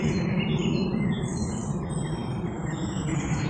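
Wild birds chirping and twittering in the background, in short scattered high calls, over a steady low rumble of outdoor noise.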